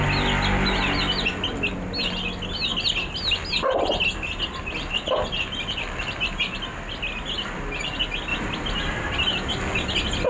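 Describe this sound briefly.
A brood of chicks peeping constantly in short, high cheeps while feeding on scattered grain, with a dozen or so short, sharp knocks scattered among them.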